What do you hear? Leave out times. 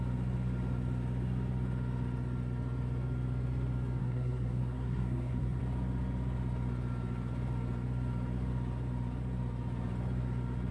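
Kubota M7060 tractor's four-cylinder turbo diesel engine running steadily at about 2000 rpm while working a field, heard from inside the cab.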